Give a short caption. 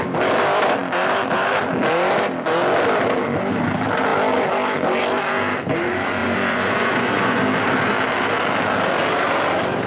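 Supercharged V8 engine of a Holden Commodore held at high revs in a burnout, its note rising and falling as the throttle is worked, with the rear tyres spinning and squealing against the pad.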